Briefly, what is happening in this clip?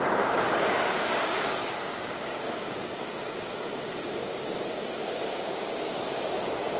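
Ocean surf: waves breaking and washing up the beach.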